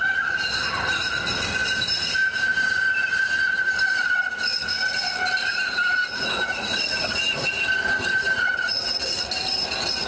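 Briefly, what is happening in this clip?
Steel wheels of a modern low-floor articulated tram squealing against the rails as it takes a tight curve.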